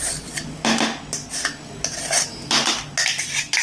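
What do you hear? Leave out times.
Plastic caramel-yogurt cups clicking and scraping against a plastic tub as the yogurt is emptied out of them: irregular sharp clicks in scattered clusters through the whole stretch.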